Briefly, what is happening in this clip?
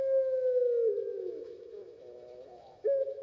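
Puter pelung, a domestic ringneck (Barbary) dove kept for its long coo, giving two long drawn-out coos. Each is a steady held note that drops in pitch and trails off.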